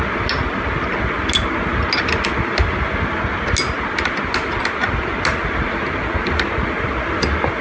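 Irregular light clicks and taps of small metal parts as a hinge is turned and handled on a steel gauging fixture, the loudest about three and a half seconds in, over a steady background hiss.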